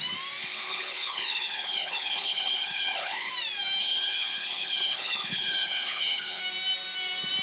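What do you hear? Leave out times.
Handheld electric trim router running at high speed on plywood: a shrill whine whose pitch dips sharply and recovers as the bit bites into the edge.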